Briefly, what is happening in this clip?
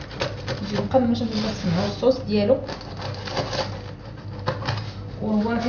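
A knife cutting through the baked crust of a stuffed flatbread on a wooden board, with scratchy scraping and small clicks, under a woman's soft intermittent speech.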